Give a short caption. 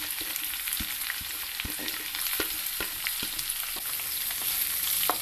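Sliced onions sizzling in hot coconut oil in a frying pan, stirred with a wooden spatula, with a steady frying hiss and scattered light taps and scrapes.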